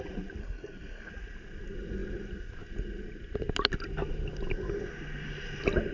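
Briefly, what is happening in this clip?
Muffled underwater noise picked up by a camera filming beneath the surface: dense low water rumble and sloshing with scattered clicks and knocks, over a steady high hum.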